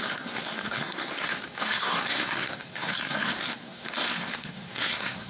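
Small plastic Moshi Monsters toy figures clicking and rattling against each other as hands sweep and scoop through a heap of them on a blanket, with irregular soft rustling.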